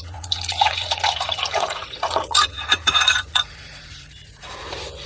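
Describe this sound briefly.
A drink being handled and poured into a plastic cup: a run of sharp clicks and knocks.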